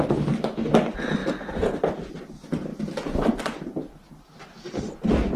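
Two Bengal kittens scampering and pouncing on carpet: faint, irregular soft thumps and scuffles of their paws.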